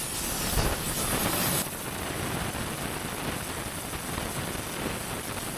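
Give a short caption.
Oxy-fuel rosebud heating torch burning with a steady hissing rush as it heats the worn pin boss of a dozer blade C-frame so the steel can be beaten back into shape.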